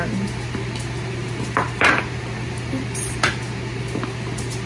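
Hard, sugar-coated candied fruit (tanghulu) dropped into a small plastic cup, knocking against it: two sharp clicks about two seconds in, the second the louder, and a lighter one about a second and a half later.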